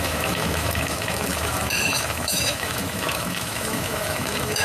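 Chicken pieces sizzling in a stainless-steel pot as sliced bell peppers are pushed in off a plate with a knife, with a few sharp clicks and scrapes of the knife on the plate over a steady frying hiss.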